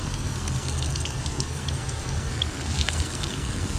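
Breaded catfish strips deep-frying in hot oil in a cast-iron skillet: a steady sizzle full of small crackles and pops, over a steady low rumble.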